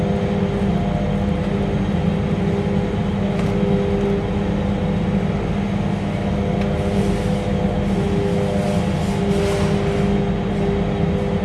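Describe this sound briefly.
Steady machine hum with a few steady tones, unchanging throughout.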